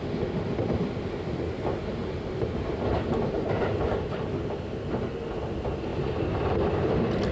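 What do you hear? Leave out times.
Running noise heard from inside a Seibu Ikebukuro Line electric commuter train: a steady rumble of wheels on rail.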